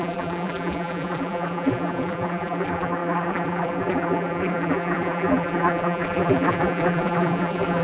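Steady wash of ocean surf breaking on a beach, slowly growing louder.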